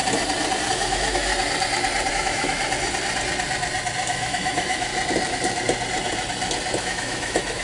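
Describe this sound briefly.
Model HO scale diesel switcher locomotive running, its onboard sound system playing a steady diesel engine drone with slowly shifting pitch.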